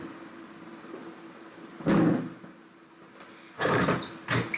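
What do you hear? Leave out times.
Four dull knocks or bumps.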